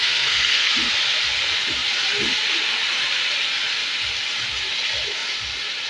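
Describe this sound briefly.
Rice and beef frying in oil in a pot, a steady sizzle that slowly fades, with water pouring from a jug into a glass. The rice is browning in the oil just before the water goes in.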